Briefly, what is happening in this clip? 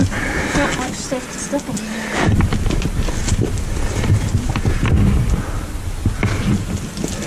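Boots and hands scrambling over loose talus rock: irregular clinks and knocks of stones shifting underfoot, over a low rumble of wind on the microphone.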